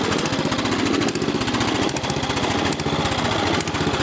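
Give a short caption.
10 hp Briggs & Stratton single-cylinder engine of a 1980 Montgomery Ward lawn tractor running steadily, a fast even chugging of firing pulses.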